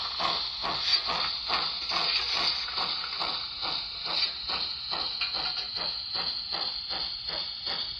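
Model steam locomotive's sound running: rhythmic chuffs, about three a second and easing slightly toward the end, over a steady hiss.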